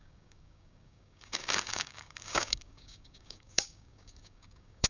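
Plastic bag of bait dough crinkling as it is handled, in two short bursts, followed by two sharp clicks.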